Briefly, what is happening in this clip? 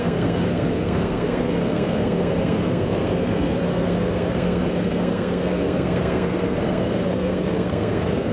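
Yamaha R1 sportbike's inline-four engine running as the bike cruises along the road, heard from on board under heavy wind rush.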